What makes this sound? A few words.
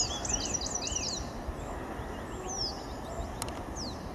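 songbird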